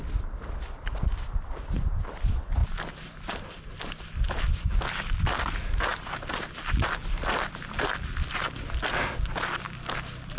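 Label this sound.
footsteps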